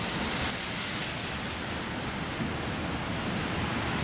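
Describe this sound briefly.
Street traffic on wet, slushy pavement: a steady wash of tyre and road noise.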